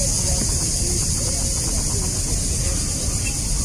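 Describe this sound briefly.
Steady, high-pitched chorus of insects droning without a break, with a faint low rumble underneath.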